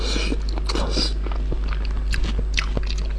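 A person biting into and chewing a mouthful of stewed food close to a microphone, with many small sharp clicks and wet mouth sounds. A steady low hum runs underneath.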